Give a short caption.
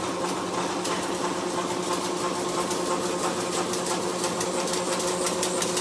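Fully automatic chain link fence weaving machine running: a fast mechanical clatter over a steady motor hum.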